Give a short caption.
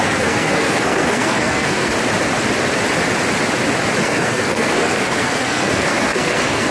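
River water running fast over rocks in shallow rapids: a steady, even rush of flowing water.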